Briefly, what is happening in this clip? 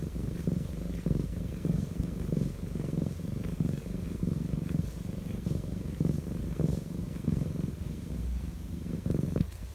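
Calico cat purring steadily.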